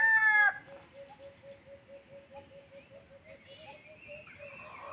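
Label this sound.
rooster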